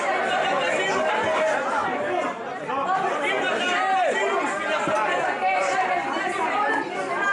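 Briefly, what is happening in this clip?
Many people talking over one another at once: a continuous din of overlapping voices, too tangled to make out single words.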